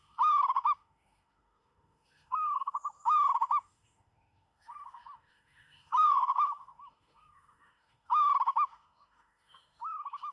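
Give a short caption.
Zebra dove (perkutut) cooing.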